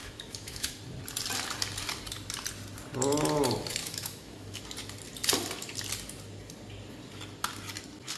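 Aluminium foil crinkling and crackling in irregular snaps as it is pulled open by hand from around a cooked steak. A short hum of a voice about three seconds in, over a steady low hum.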